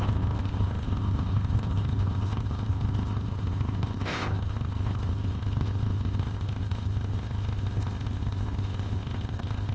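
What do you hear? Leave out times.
Tractor engine running steadily.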